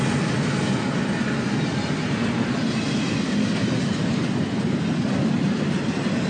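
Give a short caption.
A BNSF double-stack container freight train rolling past steadily, its wheels running on the rails.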